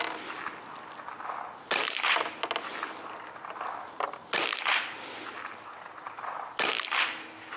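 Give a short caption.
CZ 512 semi-automatic .22 WMR rimfire rifle fired with a moderator fitted.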